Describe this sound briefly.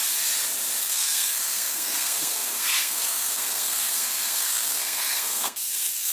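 Airbrush hissing as it sprays paint with compressed air, the hiss swelling in short bursts now and then.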